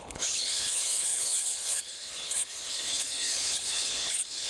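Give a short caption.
Cordless angle grinder with a sanding disc running against pallet wood, its motor whine over the rasp of the disc sanding the points of the pickets.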